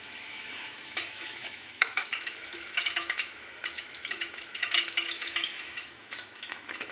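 Battered mushroom pieces deep-frying in hot oil with a steady sizzle. From about two seconds in, a steel slotted spoon clinks and scrapes many times as the pieces are lifted out.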